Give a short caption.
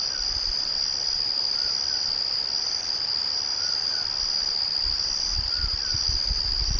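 Night insects, crickets or katydids, keeping up a steady high-pitched pulsing trill.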